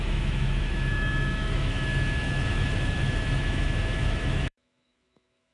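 Steady aircraft engine and airflow noise heard inside the cabin in flight, a heavy low rumble with a faint high whine. It cuts off abruptly about four and a half seconds in, leaving near silence.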